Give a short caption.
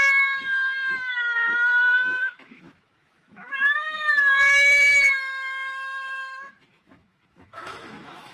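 A cat yowling at another cat in a face-off.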